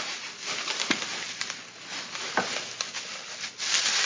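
Bubble wrap and plastic packaging crinkling and rustling as hands pull a wrapped cookware pot out of a cardboard box, with scattered sharp crackles and clicks. The rustling grows louder near the end.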